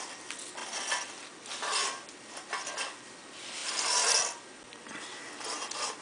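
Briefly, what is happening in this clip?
An aluminium beer can knocking, clinking and scraping on a hard floor in a run of short bursts.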